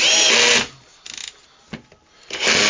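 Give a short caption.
Cordless drill-driver driving screws into a power-tool housing.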